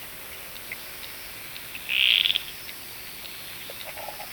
Utena aeroclub, Lithuania, in the pond
15 October, ~14:00